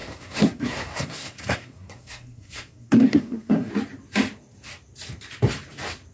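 Irregular metal knocks and scrapes as an engine cylinder block is worked by hand down over its studs onto the crankcase, the loudest knock a little past three seconds in.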